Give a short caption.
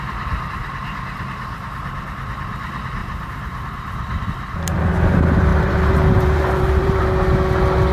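Low, distant rumble of a tractor with a silage trailer.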